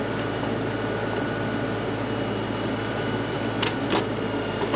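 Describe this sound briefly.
LS compact tractor's diesel engine running steadily, driving the backhoe hydraulics as the bucket digs out a stump, with scattered knocks and clanks of the bucket striking soil and roots.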